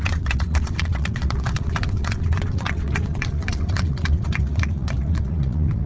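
Airbus A330-200 rolling out on the runway after touchdown, heard inside the cabin: a loud, steady deep rumble with a rapid run of clicks and knocks that thins out and stops about five and a half seconds in as the aircraft slows.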